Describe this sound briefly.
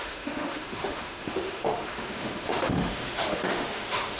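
A few scattered knocks and clicks from people moving about a small room.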